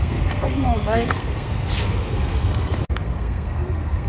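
Steady low outdoor rumble, with a person's voice heard briefly about a second in. The sound drops out for an instant about three seconds in.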